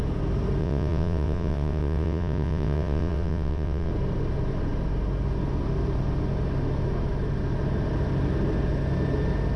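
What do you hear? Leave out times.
Agusta AW119 helicopter's single turboshaft engine and main rotor running, heard from inside the cockpit: a steady, loud rumble. Power is coming up as the collective is raised, with engine speed climbing from about 76% to 91%, rotor speed reaching 100% and torque rising.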